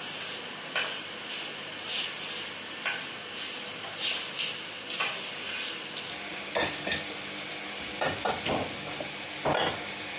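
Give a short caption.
Hands kneading flour dough in a steel bowl, with soft scraping and small metal clinks.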